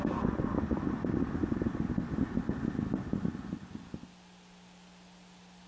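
Distant rumble and crackle of the Space Launch System rocket climbing under thrust, fading out about three and a half seconds in. A faint steady hum remains after it.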